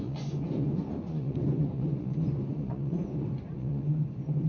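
Running noise of a locomotive-hauled sleeper coach at speed, heard inside the car: a steady low drone of wheels on the rails.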